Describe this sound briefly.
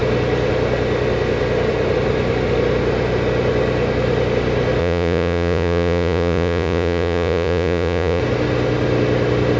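Single-engine light aircraft's piston engine and propeller idling steadily, heard close up from the nose cowling.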